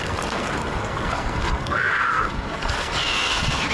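Shallow seawater sloshing and splashing around a person's legs as he wades out through the surf. There are louder rushes of water about halfway through and again near the end.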